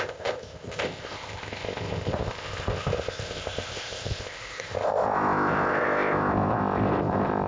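Riding on a motorcycle: a low rumble with scattered knocks and rattles, then about four and a half seconds in, loud wind buffeting the microphone takes over.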